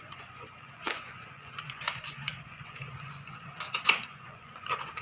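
Cardboard-and-plastic earphone blister pack being pried open by hand: irregular sharp clicks and crinkles of the packaging, thickest about three and a half seconds in.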